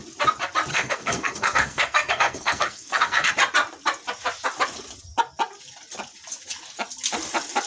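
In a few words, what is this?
chicken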